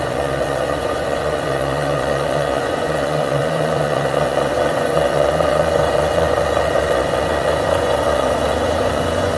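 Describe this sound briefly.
Homemade axial flux electric motor spinning its steel rotor plate on a steady run, slowly speeding up and growing louder, with a whir and some vibration. The rotor has been balanced with added weights but is still slightly out of balance.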